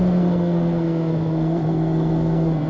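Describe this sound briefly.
Honda CB650R's inline-four engine running on the road. Its note holds, dips and rises again with the throttle.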